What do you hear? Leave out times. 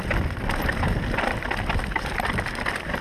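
Downhill mountain bike rattling and clattering over a rough, rocky dirt trail at speed, with wind buffeting the camera's microphone throughout.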